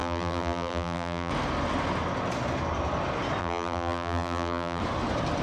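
Gemco V-blender vacuum dryer running, its drive turning the V-shaped stainless shell end over end: a steady, loud mechanical noise with no change in pace.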